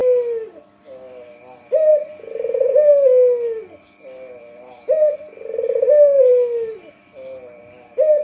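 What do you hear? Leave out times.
White ringneck dove (puter putih) cooing.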